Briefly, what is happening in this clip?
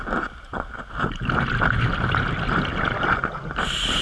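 Scuba diver breathing underwater through a regulator, heard through the camera housing.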